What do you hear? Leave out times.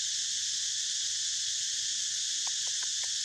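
Steady, high-pitched drone of a forest insect chorus.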